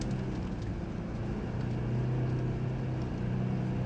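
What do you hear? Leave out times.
A Suzuki off-road SUV's engine pulling on a trail.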